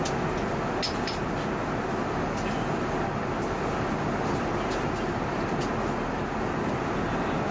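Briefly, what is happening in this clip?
Airbus A350-900 cabin noise in flight: a steady rushing drone of air and engines, with scattered faint clinks.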